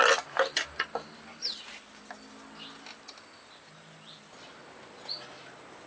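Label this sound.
knife chopping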